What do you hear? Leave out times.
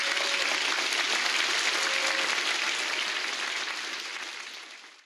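Theatre audience applauding steadily.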